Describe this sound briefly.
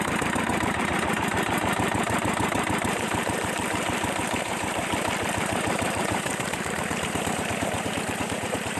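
Miniature model diesel engine water pump running with a fast, steady putter.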